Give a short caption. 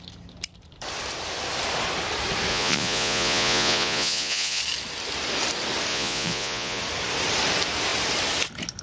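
Garden hose with a spray nozzle rinsing dust off a solar panel.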